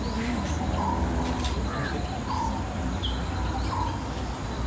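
Birds calling: a short call repeated about every second and a half, with a few higher, brief notes in between, over a faint low background rumble.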